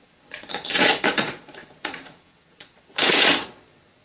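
Wheel hub being wiggled and pushed onto the splined axle shaft of a Snapper rear-engine rider by hand: scattered scraping and clicks of the parts working together, with one louder brief rasp about three seconds in.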